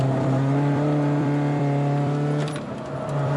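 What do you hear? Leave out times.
VW Scirocco Mk1 GT's four-cylinder engine at race pace, heard from inside the cabin.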